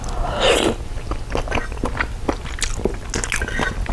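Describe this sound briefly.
Close-up eating sounds of a balut (boiled fertilised duck egg).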